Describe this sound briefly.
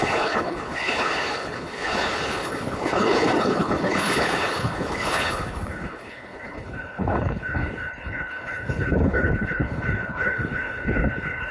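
A train's air horn sounds five blasts of varying length, the last the longest.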